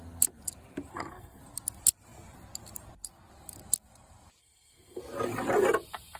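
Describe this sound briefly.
Cattle mooing.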